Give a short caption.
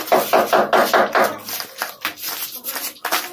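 Trowel working wet cement-sand mortar against a brick wall around a switch box: faint scattered scrapes.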